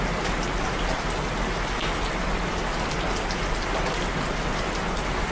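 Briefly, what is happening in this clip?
Steady rain.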